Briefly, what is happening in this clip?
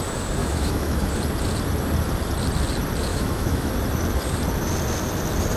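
Wind rushing and buffeting over an onboard action camera on an RC plane in flight, with the high whine of its brushless electric motor and propeller stepping up and down in pitch.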